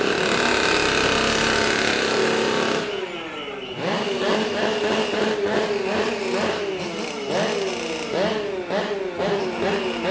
Quai des Pêcheurs, Strasbourg, Frankreich - demo 6.02.2020 réforme des retraites strasbourg
manifestation contre le r´forme des retraits in strasbourg, screaming singing, explosion
(zoom h6)
6 February, ~17:00